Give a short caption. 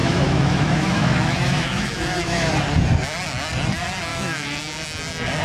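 Motocross dirt bike engines racing over jumps, revving up and dropping off again and again as the throttle is opened and closed.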